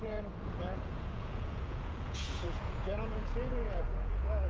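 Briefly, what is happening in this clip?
Steady wind and road noise of riding an e-bike alongside traffic.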